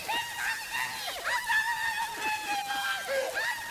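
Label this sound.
human voice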